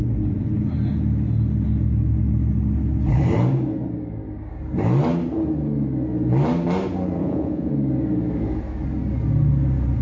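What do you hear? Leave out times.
Car engines idling with repeated throttle blips, each rev climbing and falling back.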